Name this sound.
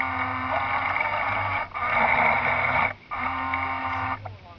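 model boat motor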